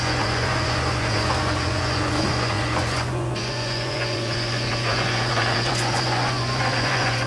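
Electrostatic powder coating gun spraying powder onto a truck spindle: a steady electrical hum under a hiss of air. The air cuts out briefly about three seconds in and stops near the end as the trigger is released.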